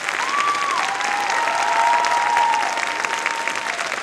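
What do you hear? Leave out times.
Theatre audience applauding steadily after a ballet pas de deux.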